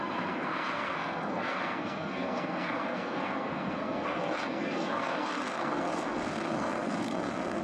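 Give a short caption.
A Saab JAS 39 Gripen fighter's single Volvo RM12 turbofan on a display pass.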